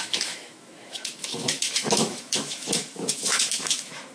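A small fluffy dog rolling and rubbing its face and body along a wooden floor to dry itself after a bath: a string of short scuffs and clicks from fur and claws on the boards.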